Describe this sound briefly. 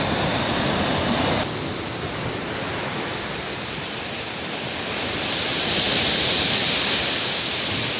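Steady wash of ocean surf mixed with wind, swelling and easing.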